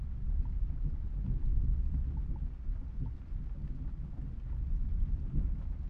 Luttons, UK - inside shed ... outside thunderstorm ...
inside shed ... outside thunderstorm ... xlr SASS on tripod to Zoom F6 ...
Malton, UK, 31 July, 21:13